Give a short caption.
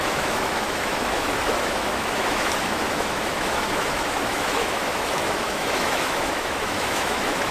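Shallow river rushing over riffles, a steady flowing-water hiss with no change.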